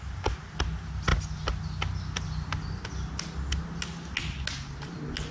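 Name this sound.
hand tapping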